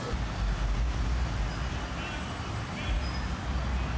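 Busy city street traffic: the engines of a minibus taxi and motorcycles run close by, under a steady wash of road noise, with a deep rumble setting in shortly after the start.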